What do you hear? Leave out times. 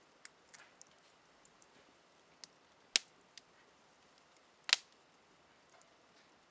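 Wood campfire crackling and popping: scattered sharp pops at irregular intervals, a few of them loud, over a faint steady hiss.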